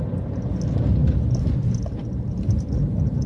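Steady low rumble of a car on the move, heard from inside the cabin: engine and tyre noise on an asphalt road.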